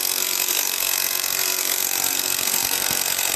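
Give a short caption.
Electric demolition hammer breaking concrete, the chisel bit hammering steadily into a wall over a motor whine.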